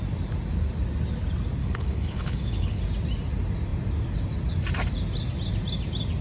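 Outdoor background noise: a steady low rumble, with two brief rustles and, in the second half, a quick run of faint high chirps from a small bird.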